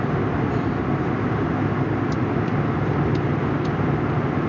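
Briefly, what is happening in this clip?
Steady cabin noise of a CRJ700 jet airliner in cruise: the rear-mounted turbofans and airflow, a constant low rush with no single events.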